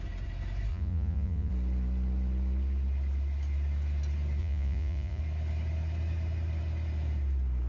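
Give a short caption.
Chrysler 383 big-block V8 of a 1970 Dodge D100 pickup, heard from inside the cab, rumbling through a new exhaust as the truck pulls away and cruises.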